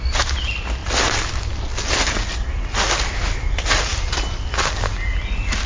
bergisch gladbach, sand, gang durch waldlaub
soundmap: bergisch gladbach/ nrw
kleines waldstück in sand, tiefes laub und lehmboden, dichtes laubblätterdach, zahlreiche vogelstimmen im blattdachecho, nachmittags
project: social ambiences/ listen to the people - in & outdoor nearfield recordings